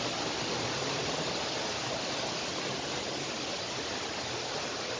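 Small waterfall cascading over rocks: a steady rush of falling water, growing a little fainter near the end.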